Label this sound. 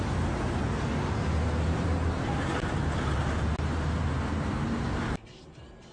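traffic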